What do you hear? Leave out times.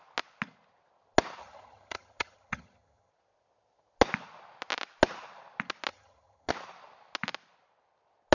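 World-Class Fireworks 'Land of the Free' consumer firework cake firing shot after shot.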